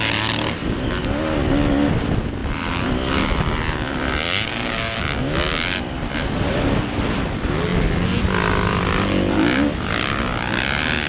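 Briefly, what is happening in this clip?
KTM SX 250F's single-cylinder four-stroke motocross engine under racing load, revving up and dropping back again and again as the rider accelerates and shifts between corners, heard from the rider's helmet.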